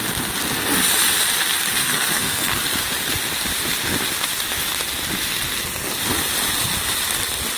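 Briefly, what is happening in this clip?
Garden hose spraying water onto a smouldering coil of burnt power cable and hot ashes.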